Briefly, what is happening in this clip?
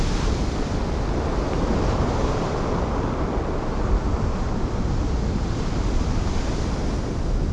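Heavy ocean surf and wind.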